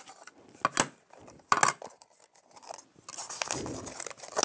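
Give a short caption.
Small Sizzix hand-cranked die-cutting machine being cranked, a continuous crackling, clicking grind as the cutting plates and metal die are pressed through its rollers to cut paper.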